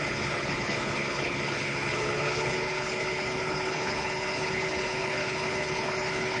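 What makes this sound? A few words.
outboard motor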